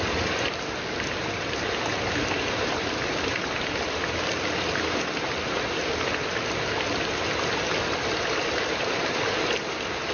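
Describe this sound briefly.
Heavy rain drumming steadily on a corrugated metal roof, a dense even patter with no thunder.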